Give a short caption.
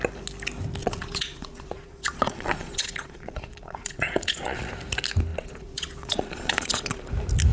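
Close-miked wet mouth sounds of coconut yogurt being licked and sucked off fingers: irregular lip smacks, clicks and slurps, over a faint steady hum.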